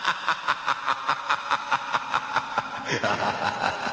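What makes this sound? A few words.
laughter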